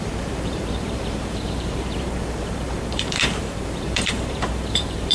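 A handful of sharp, irregularly spaced clicks, the loudest about three and a half seconds in, over a faint low hum.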